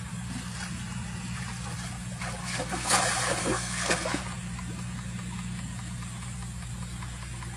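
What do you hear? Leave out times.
Shallow water splashing and sloshing as a woven basket fish trap is pushed down into it.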